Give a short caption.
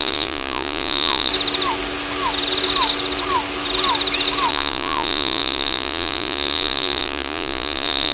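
Night animal chorus: a steady drone under a pulsing high trill.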